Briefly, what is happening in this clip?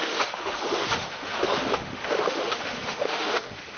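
Shallow floodwater splashing and churning as people run and wade through it.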